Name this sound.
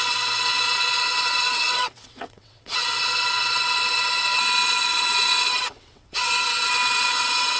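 electric drill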